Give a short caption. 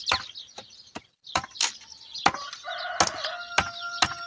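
Hand tools cutting into a pumice concrete building block.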